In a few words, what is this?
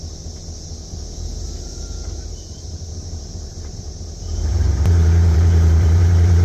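bus engine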